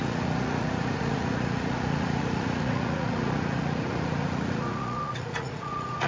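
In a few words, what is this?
forklift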